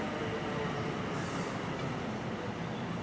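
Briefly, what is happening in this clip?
NJ Transit electric push-pull commuter train of Multilevel coaches pulling into a station and braking to a stop. It grows louder as it approaches.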